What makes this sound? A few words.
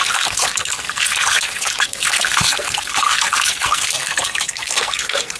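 water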